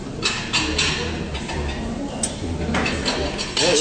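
A quiet, indistinct voice with several short, soft clicks and rustles close to the microphone.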